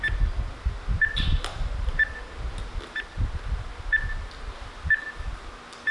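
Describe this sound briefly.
Countdown timer ticking.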